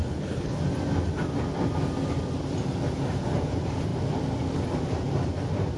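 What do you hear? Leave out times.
Manila MRT Line 3 train running along the line, heard from the ride: a steady rumble of wheels on rails.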